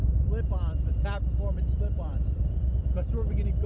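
2022 Harley-Davidson Low Rider ST's Milwaukee-Eight 117 V-twin running steadily while riding, with a steady low drone and wind noise.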